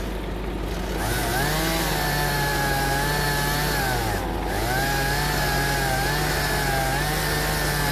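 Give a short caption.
Two-stroke chainsaw cutting dead ash logs in bursts.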